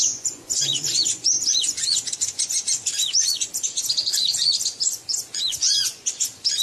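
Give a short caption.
Purple-throated sunbirds (Leptocoma sperata) calling: a dense, unbroken stream of rapid, high, thin chirps and twitters, several calls overlapping. These are female alarm calls, the cry of a threatened hen, layered together as a lure to draw in wild sunbirds.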